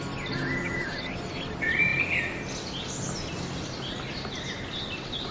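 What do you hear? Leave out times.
Birds chirping and calling, many short overlapping calls and whistles, over a faint low steady hum.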